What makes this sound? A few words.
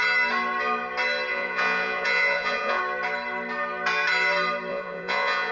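church bells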